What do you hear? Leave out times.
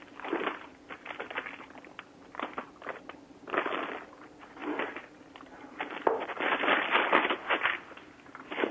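Crinkling and rustling of a plastic piping bag being opened and filled with choux pastry, with scraping in a stainless steel pot. The noises come in irregular bursts.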